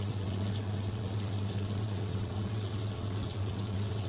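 Butter and oil sizzling and bubbling steadily in a frying pan as they heat toward beurre noisette, over a steady low hum.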